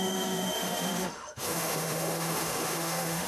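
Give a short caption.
Pressure washer running, its motor and pump tone steady under the hiss of the spray from the wand.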